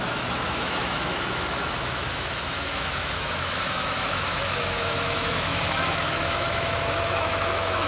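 Diesel engines of farm tractors running as they drive slowly past one after another: a steady engine drone, with a deeper hum building about three seconds in as the next tractor comes by.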